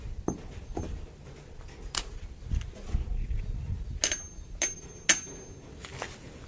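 Steel ball bearings clinking against each other and against a steel disc as they are handled and set down: a few soft knocks, then three sharp ringing metal clinks in quick succession a little past halfway.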